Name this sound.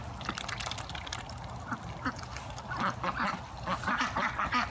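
duck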